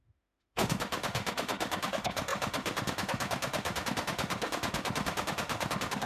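Belt-fed Browning M1919A4 machine gun firing one long burst of about five and a half seconds, starting about half a second in, at a fast even rate of roughly nine shots a second, then stopping abruptly.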